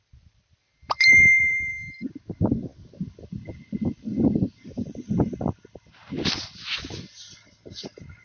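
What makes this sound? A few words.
metal clang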